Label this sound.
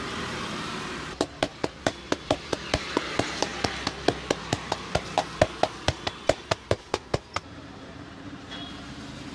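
massage strikes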